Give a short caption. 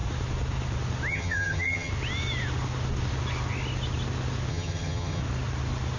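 A small bird chirping in short rising and falling notes, in three brief bouts, over a steady low rumble.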